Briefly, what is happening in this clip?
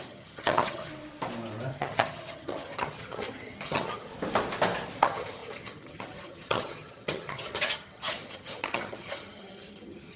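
Footsteps of people walking in single file through a narrow rock-cut tunnel and up stone steps.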